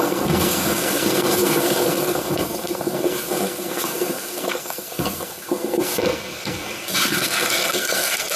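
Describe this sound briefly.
Flour gravy boiling and bubbling in a large aluminium pot while a wooden spoon stirs it, with occasional knocks of the spoon against the pot.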